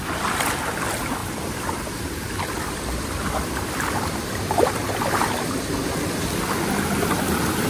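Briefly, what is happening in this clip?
Steady rush of moving water.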